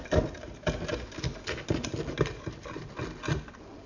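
Knife cutting through a baked cauliflower bake's breadcrumb crust in a glass baking dish: a run of irregular short clicks and scrapes that thins out toward the end.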